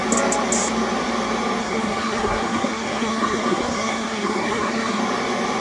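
Film trailer soundtrack played back through laptop speakers: a light ticking beat that stops about half a second in, then a steady hum and hiss with no beat.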